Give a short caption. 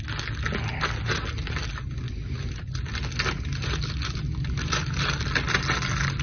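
Thin clear plastic polybag crinkling and rustling as it is handled and cut open along its side with scissors. A steady low hum sits underneath for stretches of the time.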